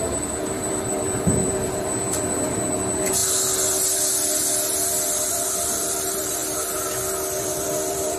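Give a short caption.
Toilet paper log rewinder running.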